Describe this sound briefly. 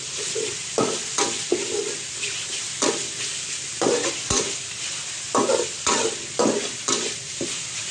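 Metal spatula scraping and tossing minced meat around a metal wok in quick strokes, over a steady sizzle of frying.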